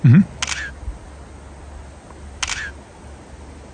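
Camera shutter clicks, twice, about two seconds apart.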